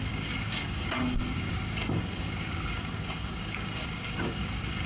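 Old film soundtrack noise: a steady low hum under hiss, with two sharp clicks a little over a second in and a fainter one about a second later.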